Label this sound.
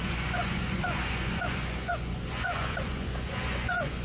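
rubber chicken toy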